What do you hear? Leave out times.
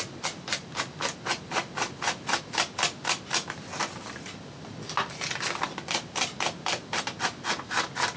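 A foam ink blending tool swiped in quick, even strokes against the edges of a sheet of paper to ink them.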